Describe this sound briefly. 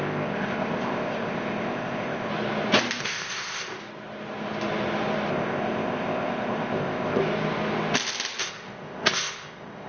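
MIG welder tacking sheet steel.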